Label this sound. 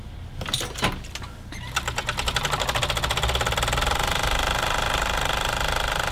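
serger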